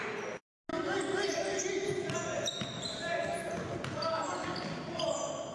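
Live indoor basketball game sound in a gym: the ball bouncing, players' voices, and many short, high sneaker squeaks on the hardwood floor. The sound cuts out completely for a moment just under half a second in.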